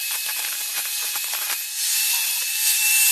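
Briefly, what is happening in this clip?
Angle grinder spinning up and sharpening the edge of a steel lawn mower blade held in a vise: a steady high whine with grinding noise.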